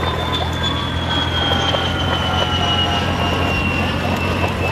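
A heavy vehicle engine running steadily with a low drone, over which a high whine slowly falls in pitch.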